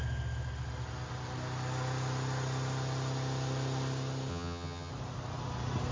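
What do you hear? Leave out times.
Airboat's engine and propeller running at speed: a loud, steady drone over rushing air.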